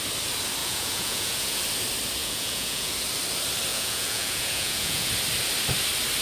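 Steady rushing splash of water pouring in a curtain over the rim of a large cascade fountain into its basin.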